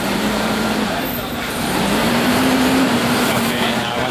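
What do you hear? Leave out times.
A vehicle horn held in two long, steady blasts.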